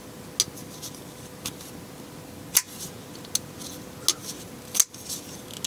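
Hawkbill folding knife, the Arcane Knives Vault, being flipped open and shut on its ceramic caged bearing pivot: about seven sharp clicks, roughly one a second. The clicks come from the blade snapping into lockup and being released and closed.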